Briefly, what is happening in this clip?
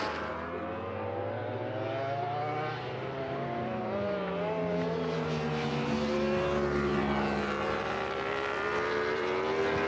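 Several 1000cc superbike engines at racing speed, their notes rising and falling again and again through gear changes.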